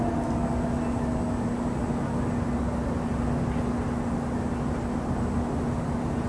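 Steady low rumble of distant city traffic with a constant machine hum, and a faint falling tone that fades out in the first few seconds.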